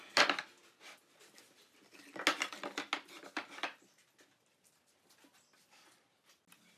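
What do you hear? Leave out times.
Pine boards clattering and knocking as they are set down and shuffled into place on a wooden workbench, in two bursts of sharp knocks. A few lighter knocks follow later as a metal speed square is laid on the boards.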